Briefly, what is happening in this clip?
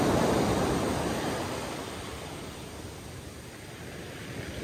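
Sea waves coming in and drawing back, rising and falling in about five slow surges.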